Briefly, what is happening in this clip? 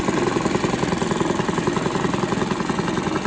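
Villiers 10 petrol engine on a Barford cement mixer running steadily at idle, a fast even beat of firing strokes. It keeps running with a cloth held over the carburettor intake.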